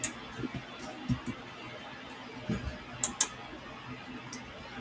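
A handful of faint computer mouse clicks, some in quick pairs like double-clicks, over near-silent room tone.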